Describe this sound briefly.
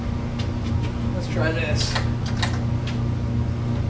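A steady low mechanical hum, with scattered knocks and clicks of handling and tools.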